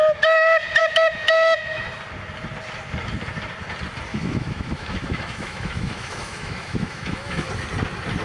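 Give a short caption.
Steam locomotive whistle.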